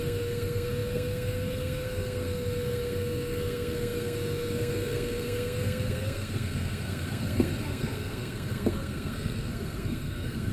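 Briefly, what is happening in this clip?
Glider variometer's audio signal over steady cockpit airflow noise.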